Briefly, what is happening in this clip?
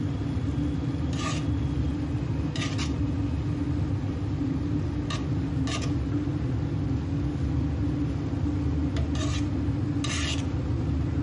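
Steady low rumble and hum of kitchen equipment, with a few scattered sharp clinks and knocks of metal cookware.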